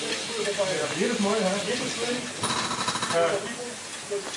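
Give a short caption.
People talking.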